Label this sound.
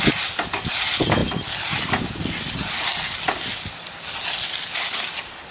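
hose spray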